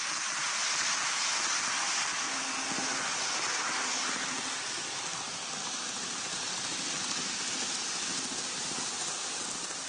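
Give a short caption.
N-gauge model trains running on TOMIX canted track, the yellow Microace Kintetsu 23000 series Ise-Shima Liner among them: a steady hissing rumble of small wheels on the rails and the motor car's drive, swelling and easing as the train comes round near the camera.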